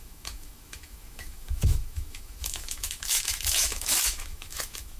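Foil trading-card pack wrapper crinkling and tearing as a pack of baseball cards is opened and handled. A single thump comes about two seconds in, and the crinkling is loudest a little past the middle.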